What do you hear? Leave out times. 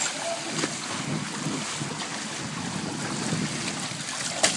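Wind buffeting the microphone over water sloshing in a shallow inflatable pool, stirred by people rolling inside clear plastic water-walking balls, with a few sharp knocks and faint voices.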